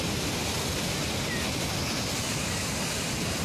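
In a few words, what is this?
dam outlet water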